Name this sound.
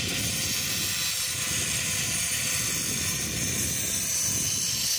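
power tool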